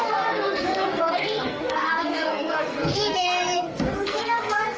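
Young children chattering and calling out as they play with toys, with a laugh near the start.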